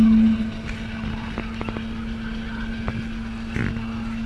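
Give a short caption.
Steady drone of a van's engine and road noise heard inside the cab at motorway speed.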